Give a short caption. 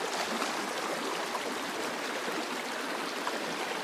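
Shalmala river water flowing over its stone bed in a steady rush.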